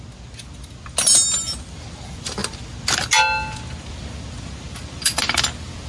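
Metal hand tools clinking against one another in a few short clusters, some strikes ringing briefly; the loudest is about three seconds in.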